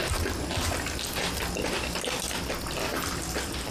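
Close-up eating sounds: soft chewing and wet mouth noises on fried flat rice noodles, with small clicks and scrapes of plastic spoons in a tray of noodles.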